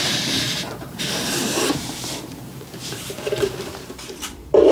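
Clear plastic sleeve rubbing as a roll of cotton candy is slid out of it, in two stretches of rasping over the first couple of seconds, then fainter. A brief louder low sound comes near the end.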